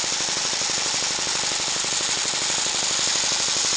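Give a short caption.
Air compressor running steadily with a strong hiss.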